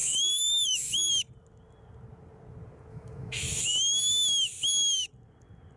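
Boatswain's whistle (bosun's call) blown in two loud, very high-pitched blasts, about four seconds apart. Each opens with a breathy hiss, warbles up and down, and ends in a short clipped note. A faint echo off the building trails each blast.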